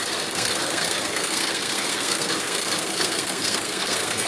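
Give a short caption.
Cassava harvester at work: steady engine and machinery noise with the rattle of roots and soil passing over its metal grates.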